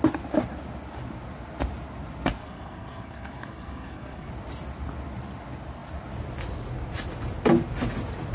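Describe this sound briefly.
Insects trilling steadily in a high, continuous tone.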